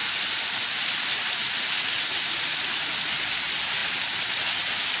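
Heavy monsoon rain pouring down steadily, an even hiss of the downpour on the road, with vehicle tyres swishing through standing water.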